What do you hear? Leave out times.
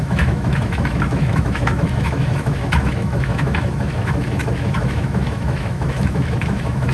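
Kenmore 80 Series top-load washing machine agitating during its deep rinse: a steady low motor and transmission hum with water sloshing in the tub.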